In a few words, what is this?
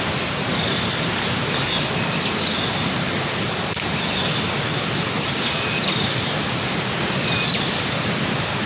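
outdoor ambience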